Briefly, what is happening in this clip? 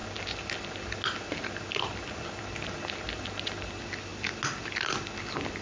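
A cat crunching dry kibble: crisp crunches in irregular clusters.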